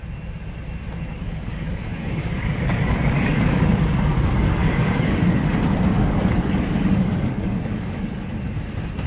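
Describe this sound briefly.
A pair of heritage diesel locomotives running light engine, coupled together: a Class 52 Western with twin Maybach diesels and a Class 47 with a Sulzer diesel.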